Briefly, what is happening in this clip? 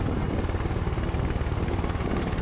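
Black Hawk helicopter running steadily, a low continuous rumble of rotor and engine with wind on the microphone.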